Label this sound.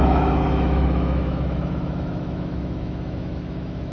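aircraft engine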